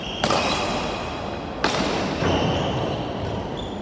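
Badminton rackets striking a shuttlecock, two sharp hits about a second and a half apart, echoing in the hall. Brief high squeaks, typical of shoes on the wooden court floor, come between the hits.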